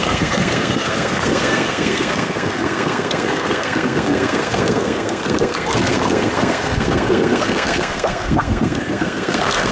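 Water swishing and splashing against the kayak's hull and around a striped bass held alongside in the water to revive it, with a few sharper splashes near the end. A faint steady high whine from the Torqeedo electric outboard pushing the kayak slowly forward fades out about three seconds in.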